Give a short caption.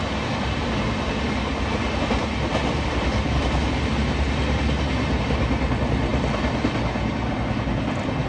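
Indian Railways passenger trains running at speed on parallel tracks, heard from an open carriage window: a steady rumble and clatter of wheels over rail joints, with a few sharper clacks.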